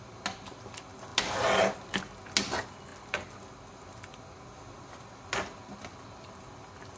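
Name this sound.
spoon stirring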